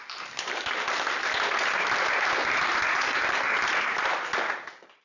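Audience applauding: many hands clapping together. It starts suddenly, swells within the first second or two, then dies away and cuts off about five seconds in.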